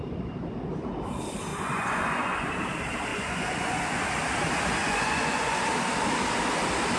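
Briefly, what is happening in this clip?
A rubber-tyred MPM-10 (Azur) metro train pulling out and accelerating past: its traction motors whine, several tones climbing steadily in pitch over a dense running noise.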